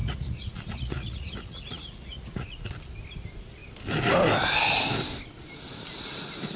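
A bass splashing and thrashing at the water's surface as it is lifted into the boat. The splashing is a loud rushing burst about three and a half seconds in, over a low steady rumble with a few small clicks.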